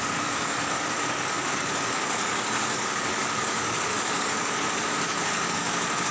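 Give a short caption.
Alliance multi-head embroidery machine running, its many heads stitching together in a steady mechanical clatter with a constant high tone over it.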